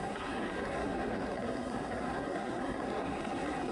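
Cuisinart ice cream maker's electric motor running with a steady, even hum as it churns the pre-frozen bowl against the paddle.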